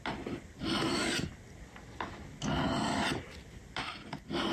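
Knife edge drawn lightly along the fine white ceramic stones of a Spyderco Sharpmaker: three slow scraping strokes about two seconds apart, each with a light tick just before it. These are final polishing passes on a convex edge at roughly 1000 grit.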